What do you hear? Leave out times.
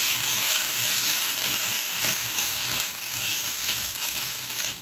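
Spaghetti and guanciale sizzling loudly in a frying pan as a silicone spatula tosses them.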